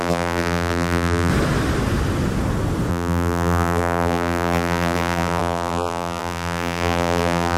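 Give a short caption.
Sea waves breaking on a beach in slow surges, each one building to a rushing crash of surf and washing back out, about five in all.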